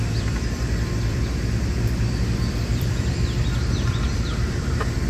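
Backyard ambience: a steady low rumble, with faint high chirps of small birds now and then and a couple of faint clicks.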